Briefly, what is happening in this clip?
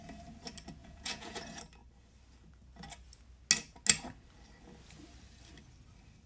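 A 7/16-inch tap being turned by hand with a wrench, cutting threads in the cast-iron engine block.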